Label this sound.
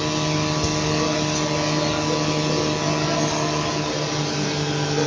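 hum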